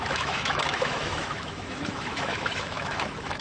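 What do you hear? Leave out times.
Steady wind and water noise at sea aboard a small boat.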